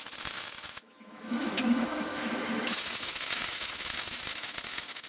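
Electric welding arc crackling and sizzling as nuts are welded onto steel: a burst of about a second, a brief break and a softer stretch, then a longer burst of about two and a half seconds.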